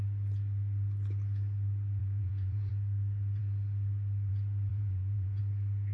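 A steady low hum, with faint scattered ticks from a tray of chicken and potatoes in tomato sauce heating on the stove as it comes up to a simmer.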